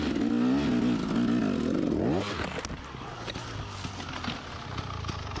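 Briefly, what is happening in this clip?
Enduro dirt bike engine running hard under throttle, its pitch wavering.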